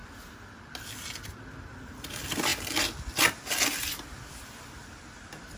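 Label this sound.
mortar bucket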